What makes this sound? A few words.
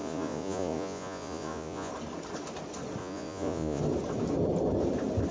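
thunder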